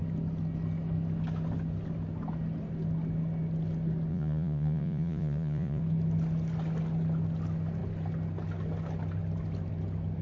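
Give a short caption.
Harbour tour boat under way.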